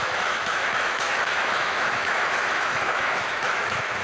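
Audience applauding: many hands clapping, faint and steady.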